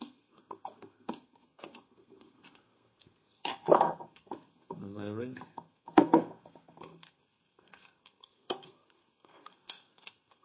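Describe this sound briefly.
Small, irregular metal clicks and scrapes as a screwdriver works inside a small-engine carburetor body to unscrew the main jet and emulsion tube, with small parts tapped down on a wooden bench.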